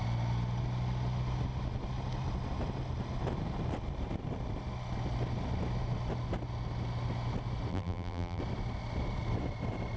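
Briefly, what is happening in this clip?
BMW K75 motorcycle's inline-three engine running steadily under way, mixed with wind and road rush on the bike-mounted microphone.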